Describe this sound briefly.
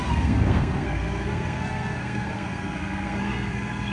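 Recycling collection truck's diesel engine running down the street.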